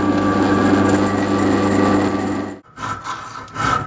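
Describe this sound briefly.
Hand work on a small steel bar.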